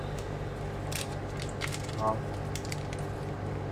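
A person chewing a mouthful of sausage, with a few short, sharp mouth clicks over a steady low hum, and a brief 'oh' of appreciation about two seconds in.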